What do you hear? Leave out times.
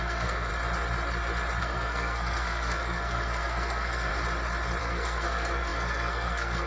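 Steady low mechanical hum that holds an even level throughout, with no clicks or knocks standing out.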